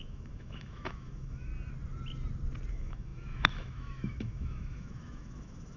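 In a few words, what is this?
golf club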